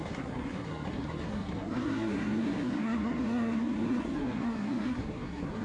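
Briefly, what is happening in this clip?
Dirt bike engine, heard from a camera mounted on the bike while it is ridden along a dirt track, its pitch rising and falling over and over with the throttle and gear changes.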